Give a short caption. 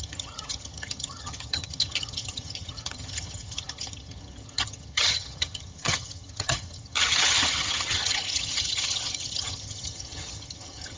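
Footsteps crunching and rustling through dry fallen leaves and crusted snow.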